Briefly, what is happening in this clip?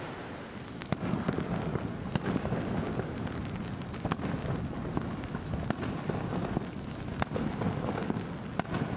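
Fireworks display.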